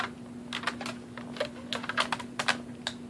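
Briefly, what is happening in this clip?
Light, irregular clicks and taps of fingers handling a red cardboard box and the folded papers tucked under its string.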